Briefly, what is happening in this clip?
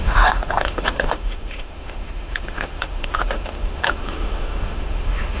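Scattered faint clicks and light rustling from handling a scoped bolt-action rifle and its sling.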